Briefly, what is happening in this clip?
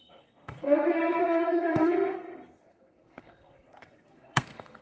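Referee's whistle blown in three short blasts, between them loud drawn-out shouts.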